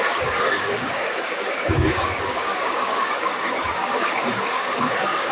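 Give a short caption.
Steady hiss and background noise from an open microphone on a video call.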